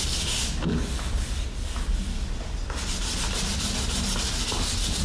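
Hand sanding with 320-grit sandpaper, quick back-and-forth strokes rubbing down rough old touch-up paint on a plastic car bumper cover. The strokes pause briefly around the middle, then carry on.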